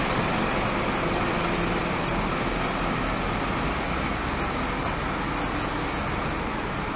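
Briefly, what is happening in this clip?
Coach bus engine idling.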